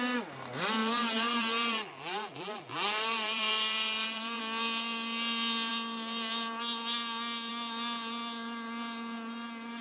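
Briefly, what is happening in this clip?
Motor of a Staufenbiel F1 radio-controlled racing catamaran running at speed, a steady whine whose pitch rises and falls with the throttle.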